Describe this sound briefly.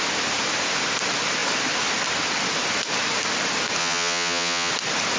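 Beef cooking on a wire grill over charcoal: a steady hiss, with about five sharp crackling pops from the charcoal at irregular intervals. The cook suspects the damp air after rain makes this charcoal pop so much.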